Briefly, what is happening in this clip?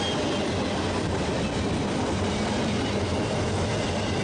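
A train rolling past close by: the cars make a loud, steady rumble on the rails, with a faint high squeal from the wheels.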